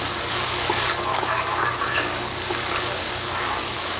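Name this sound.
sizzling butter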